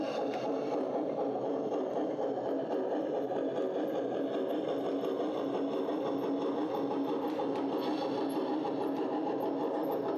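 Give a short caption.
An LGB G-scale model train running on the layout, with a steady engine-like drone and a few faint clicks.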